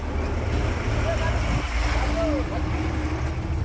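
Steady low rumble of a moving bus's engine and road noise, heard from inside the bus, with faint voices in the background.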